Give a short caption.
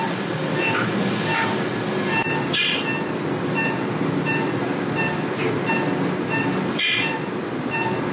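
Operating-room sound: a steady hum of equipment, with a patient monitor beeping at a regular rate. A few brief clicks of instruments fall in between.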